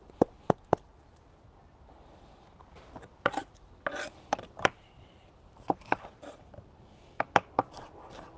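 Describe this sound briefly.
Kitchen knife chopping a red bell pepper on a wooden cutting board.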